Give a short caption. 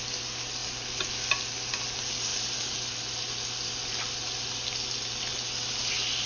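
Chuck roast pieces searing in hot butter and oil in a skillet: a steady sizzle, with a few light clicks of the tongs as the pieces are set into the pan.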